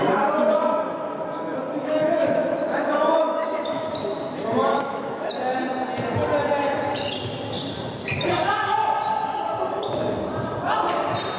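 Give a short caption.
A handball bouncing and thudding on a wooden sports-hall floor during play, with players calling out to each other, echoing in a large gym hall.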